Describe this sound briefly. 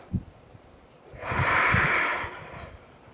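A woman breathing audibly into a close microphone.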